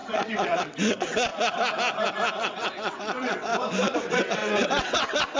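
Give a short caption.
A group of people laughing together, with many voices and chuckles overlapping.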